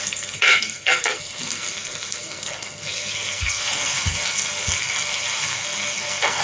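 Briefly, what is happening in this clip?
Steel spatula scraping and knocking against a metal wok as pieces of food are turned in hot oil, over a steady sizzle of frying.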